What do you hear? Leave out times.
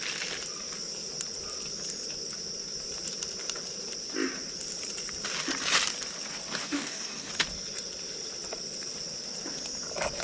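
Steady high insect buzz, with cooking sounds from a small steel pot on a camp stove: chopsticks tapping and scraping in the pot and scattered clinks.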